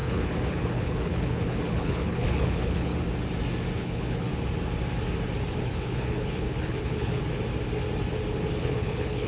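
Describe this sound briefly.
Steady interior drone of a Gillig Advantage transit bus under way, heard from the passenger cabin: a constant low engine hum mixed with road noise.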